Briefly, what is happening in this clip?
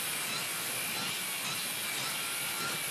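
Cordless circular saw with a Crescent NailSlicer carbide blade cutting under load through a board studded with nails.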